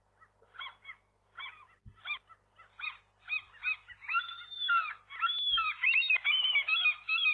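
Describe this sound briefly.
Gulls calling.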